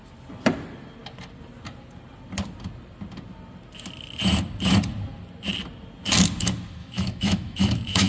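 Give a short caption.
Cordless power tool with a socket on an extension working a bolt on a Thermo King condenser fan motor: a few short bursts.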